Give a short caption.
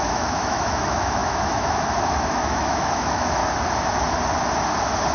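Steady wind blowing through tall reeds and buffeting the microphone, an even rushing noise with a low flutter.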